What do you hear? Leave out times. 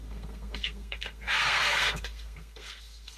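Acrylic quilting ruler set down with a few light knocks on a cutting mat.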